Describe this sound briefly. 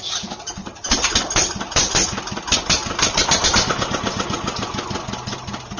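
Freshly serviced single-cylinder horizontal diesel engine running steadily and loudly at a constant speed.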